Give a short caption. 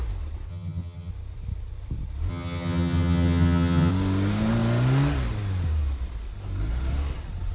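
Suzuki SJ410's four-cylinder engine revving up and down under load as the jeep ploughs through deep snow.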